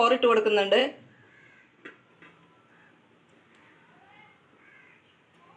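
A crow cawing, loud and harsh, for about the first second. After that come faint soft ticks and rustles as cooked rice is spread over fish masala in a steel pot.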